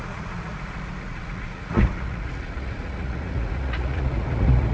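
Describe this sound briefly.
Car running, heard from inside the cabin.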